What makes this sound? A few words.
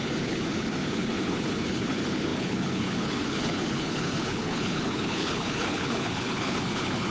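construction machine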